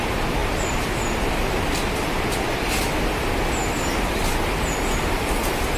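Small birds giving short high chirps every second or so over a steady rushing background noise, with a few faint clicks.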